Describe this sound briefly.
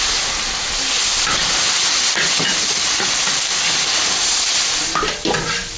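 Bok choy and bean sprouts sizzling hard in a large wok over a high open flame, just after dark soy sauce is added, with a metal wok ladle scraping and knocking against the wok as the vegetables are tossed.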